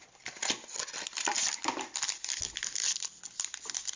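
Foil trading-card pack wrapper crinkling and tearing as it is opened by hand: a dense, irregular run of sharp crackles that starts about half a second in.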